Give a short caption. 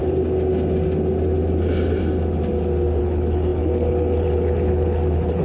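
Takeuchi TL250 compact track loader's diesel engine running steadily under the operator's seat, a continuous low drone with a steady higher hum. A few short rattles or knocks are heard over it as the machine travels on its tracks.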